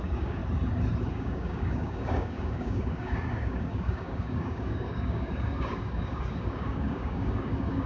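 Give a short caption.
Electric multiple-unit train running steadily at speed on open track, a continuous low rumble of running gear and wheels on rails heard from inside the front car behind the driver's cab, with a few faint ticks along the way.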